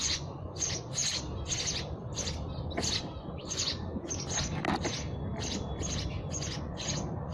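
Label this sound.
sparrow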